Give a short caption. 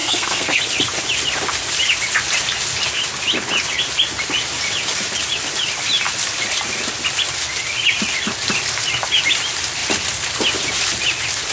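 A brood of ducklings peeping without pause: many short, high chirps overlapping, with a faint low hum underneath.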